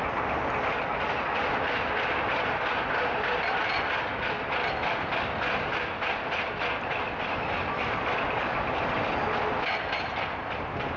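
Loud, steady mechanical rattling with a fast, dense clatter running through it.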